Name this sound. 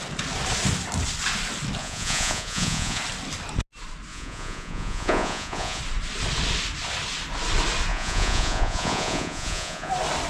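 wall sanding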